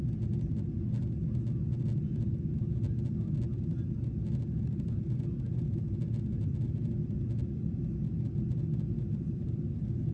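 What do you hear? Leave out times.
Steady low rumble inside the cabin of a Boeing 777-300ER climbing after takeoff: its GE90-115B engines and the airflow over the fuselage, heard from a seat over the wing.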